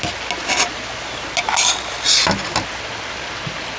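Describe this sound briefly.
Camp cookware and utensils clinking and clattering.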